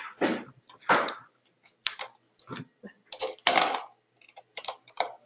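Irregular clicking and tapping of a computer keyboard and mouse: about a dozen short clicks at uneven intervals.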